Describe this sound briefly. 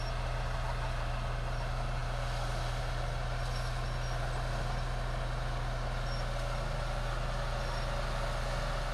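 Heavy diesel earthmoving machinery running steadily with a deep, continuous drone.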